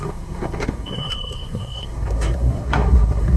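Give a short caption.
Car heard from inside the cabin as it pulls away.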